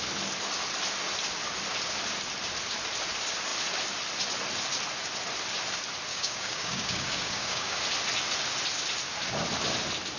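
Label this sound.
rain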